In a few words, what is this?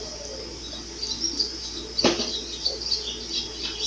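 room tone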